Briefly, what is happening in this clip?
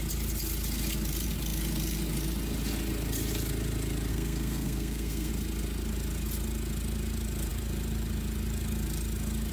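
Toro SnowMaster 824 QXE snowblower's four-stroke engine running steadily while it clears and throws snow, gradually getting a little louder.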